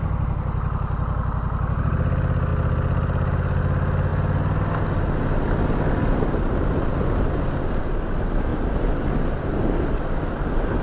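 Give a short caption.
Honda Rebel 1100's parallel-twin engine running as the motorcycle rides along, its pitch rising and falling with the throttle, over road and wind rush.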